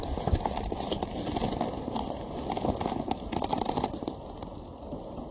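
Crunching and crackling of someone biting and chewing crusty toasted bread, a quick run of short sharp crunches that comes thickest about two-thirds of the way through.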